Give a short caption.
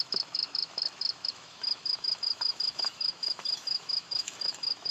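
An insect chirping: a high, rapid pulsed trill in long even runs, broken by a few short pauses.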